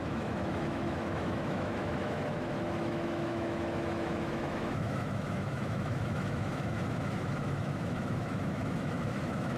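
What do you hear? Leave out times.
Claas Lexion 580 combine harvester running steadily under load while cutting wheat, a constant machine drone.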